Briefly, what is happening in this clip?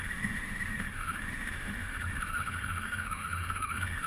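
RC crawler truck's motor and drivetrain, heard from on board.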